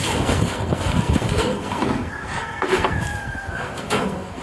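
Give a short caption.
Wire fencing rattling and scraping in repeated short jangles as it is handled and pulled into place.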